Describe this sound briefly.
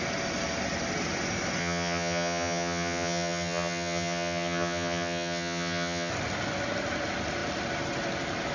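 Cast stretch film production line running.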